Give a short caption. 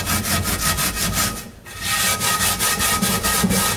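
Coarse salt being scrubbed around a cast iron skillet with the green scouring pad of a sponge: a steady, gritty rasping of rapid back-and-forth strokes, broken by a few brief pauses.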